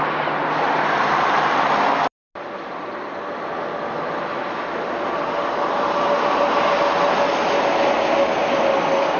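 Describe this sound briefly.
Jet airliner engines running loud and steady, a whine over a rushing noise.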